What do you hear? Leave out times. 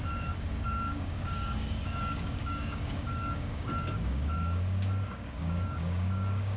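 Heavy diesel engine of a Volvo crawler excavator running steadily at working revs, the revs dipping and climbing again a few times.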